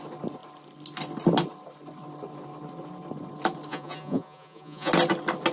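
Small pieces of denim fabric being folded and pinched between fingers: faint scattered rustles and soft taps, the loudest a short cluster about four and a half seconds in.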